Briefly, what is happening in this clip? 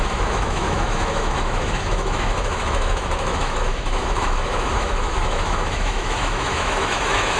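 Mine-train roller coaster cars climbing a lift hill, a steady rattling rumble of the train's wheels and track.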